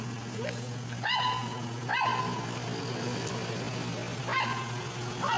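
A dog giving short, high yips or whimpers, four of them about a second apart, with a steady low hum underneath.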